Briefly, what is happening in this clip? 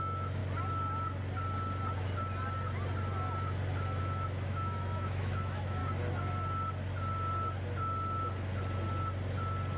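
Scissor lift's motion alarm beeping at a steady, even pace over a loud low engine drone.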